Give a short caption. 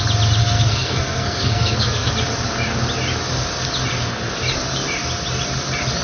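Small songbirds chirping and calling.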